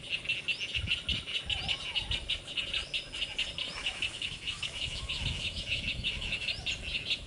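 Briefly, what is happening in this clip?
A continuous, high, fast-pulsing chorus of calling animals, with scattered short bird calls over it and occasional low rumbles beneath.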